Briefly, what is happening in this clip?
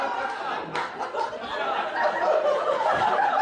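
Audience laughing: many voices overlapping in a steady wash of laughter.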